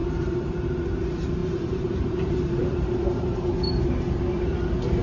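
TTC subway train rolling slowly along a station platform, heard from inside the car: a steady low rumble with a hum held on one pitch.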